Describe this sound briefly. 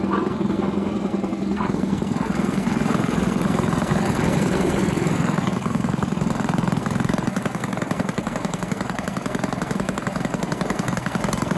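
Villiers 10 petrol engine on a Barford cement mixer running steadily, its pitch wavering slightly at times.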